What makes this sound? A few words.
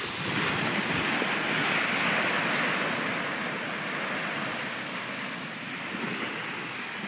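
ocean waves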